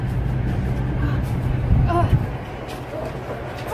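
Steady low mechanical rumble, with a brief faint voice-like sound about two seconds in.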